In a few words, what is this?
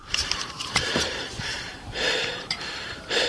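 breathing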